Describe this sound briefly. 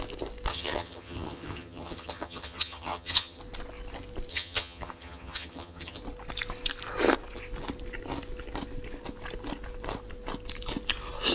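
Close-miked eating of raw tiger prawns: wet chewing and crunching, with sharp crackles as the shells are pulled apart by hand and several louder sucking sounds scattered through. A faint steady hum runs underneath.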